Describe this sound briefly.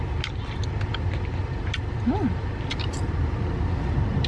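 Steady low road and engine rumble inside a moving car's cabin, with a few sharp clicks and small crackles over it.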